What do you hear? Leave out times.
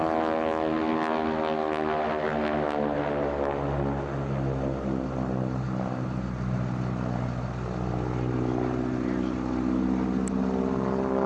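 Single-engine propeller warbird flying overhead in an aerobatic display.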